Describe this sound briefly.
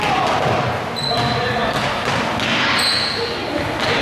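Handball game in a large sports hall: the ball bouncing on the court floor and shouting voices, with the sound echoing in the hall.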